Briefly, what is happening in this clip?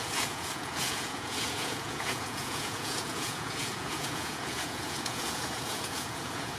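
Steady outdoor wind-like rushing noise, with scattered short crackles of dry leaf litter as macaques move over it.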